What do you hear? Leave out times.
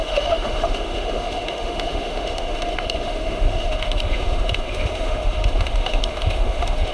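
Steady, muffled underwater water noise with a low rumble and scattered faint clicks.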